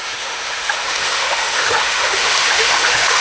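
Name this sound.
water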